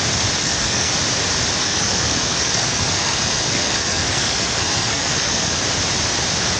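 River in flood, its muddy torrent rushing loudly and steadily and breaking against a footbridge's supports.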